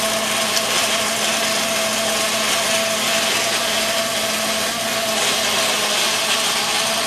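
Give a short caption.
OTC industrial robot welding a steel beam in pulse mode: a steady buzzing arc with a constant hum under the hiss, the "buzzing bee sound" of pulse welding.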